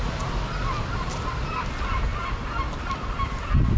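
A flock of birds calling, many short honking calls overlapping, over low wind noise on the microphone that swells in a louder gust near the end.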